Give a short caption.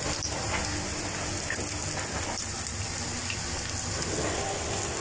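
Corn fritters frying in hot oil in a small non-stick pan: a faint, steady sizzle with a few small pops.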